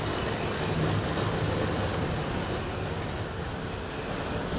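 Tinplate O gauge toy trains running on metal track, a steady rumbling rattle.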